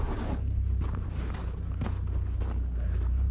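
Footsteps of a person walking across a gravelly yard, a few irregular steps over a steady low rumble.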